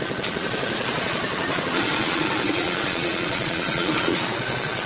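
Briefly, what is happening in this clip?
Steady background din of a busy open-air market: indistinct voices and the running of passing vehicle engines, with occasional small clicks and knocks.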